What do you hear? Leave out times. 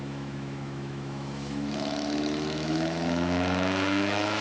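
Toyota 1NZ 1.5-litre four-cylinder engine breathing through individual throttle bodies, under full throttle on a rolling-road dyno.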